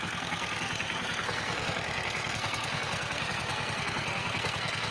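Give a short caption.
CHANG TUO 12 hp power tiller's single-cylinder diesel engine running steadily, an even chugging that holds without a break.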